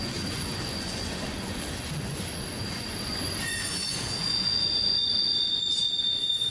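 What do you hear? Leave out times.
Freight cars rolling past on the rails, a steady rumble of wheels on track with high squeals from the wheels coming and going.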